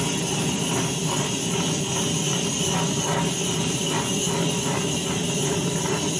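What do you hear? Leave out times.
Handheld butane gas torch burning with a steady hiss, its flame passed over wet acrylic pour paint to pop surface bubbles.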